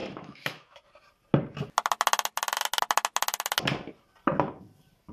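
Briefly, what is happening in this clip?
Hammer driving small nails into the wooden slats and cleats of a pine box.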